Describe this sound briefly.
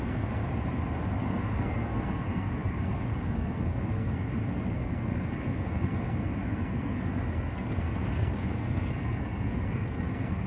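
Steady road and engine noise inside a moving car's cabin, an even low rumble with no change in pace.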